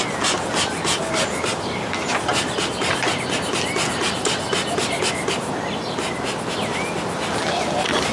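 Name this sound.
bee smoker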